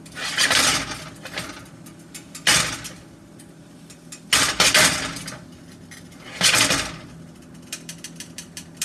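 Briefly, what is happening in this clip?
Kale sautéing in a frying pan, stirred and tossed with a spatula.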